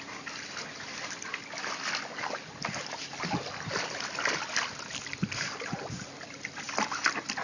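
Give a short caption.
Water splashing irregularly as a chow chow moves about in it.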